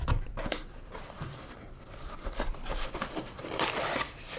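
Cardboard packaging being handled: a small inner cardboard box is lifted out of its shipping box with light rustling and scraping, and a single sharp tap about three and a half seconds in.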